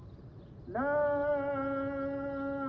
Désert du Barhain - Route 5518
Mosquée BRAMCO
Appel à la prière de 18h23
المحافظة الجنوبية, البحرين, 24 May 2021